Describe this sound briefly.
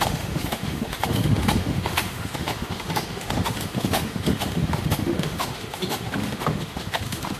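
Horse's hooves clip-clopping at a walk on a sandy gravel path as it pulls a carriage.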